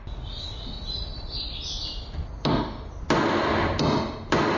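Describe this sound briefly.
Hammer striking a steel pin punch to drive seized parts out of a rusted stapler mechanism: a long, irregular series of sharp metallic strikes, some ringing briefly.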